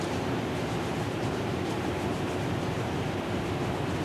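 Steady room tone: an even hiss with a faint low hum, and a few light rustles and ticks.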